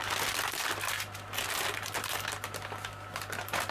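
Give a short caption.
Clear plastic bags crinkling and rustling as they are handled and opened, with the small plastic packets of diamond-painting drills pulled out and shuffled.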